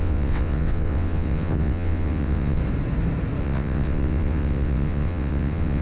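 Steady low rumble of a Boeing 777-300's cabin as the airliner rolls along the ground after landing, with engine and wheel noise, and a few faint knocks, the clearest about one and a half seconds in.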